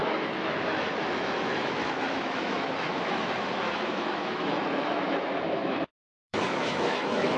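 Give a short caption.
A formation of airplanes flying overhead.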